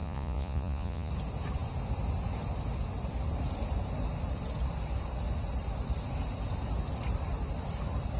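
Steady high-pitched chirring of crickets in the grass, with a low rumble underneath.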